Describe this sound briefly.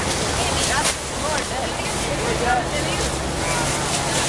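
Large plastic bags rustling as they are shaken open and filled with air, with wind on the microphone and people talking around them.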